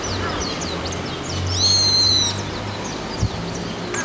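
Small birds chirping repeatedly in the blossoming cherry trees, short quick descending notes. About two seconds in, a loud, steady high-pitched squeal lasts just under a second, over a steady low hum.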